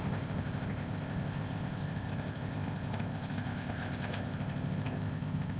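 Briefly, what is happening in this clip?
Yanmar C30R crawler carrier's diesel engine running steadily as the tracked dumper drives across a field.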